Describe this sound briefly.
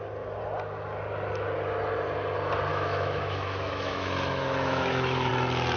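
Aerobatic biplane's piston engine and propeller droning, growing louder, with its pitch sliding slowly down.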